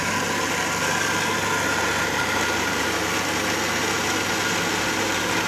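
Electric countertop blender switched on and running at a steady high speed, blending mangoes, milk, ice cream and ice cubes into a milkshake.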